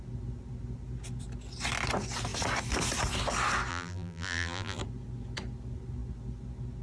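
A large paper page of a hardcover picture book being turned: a rustling swish of about two seconds with a few crisp crackles in it, followed by a couple of faint ticks as the page settles.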